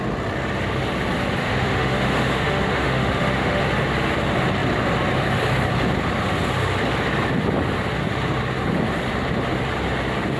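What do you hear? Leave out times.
Fishing boats' inboard diesel engines running steadily under way, with water rushing and splashing along the hulls and wind on the microphone.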